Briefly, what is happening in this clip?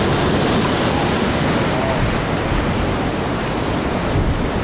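Ocean surf breaking and washing ashore, a steady rush of waves with wind on the microphone.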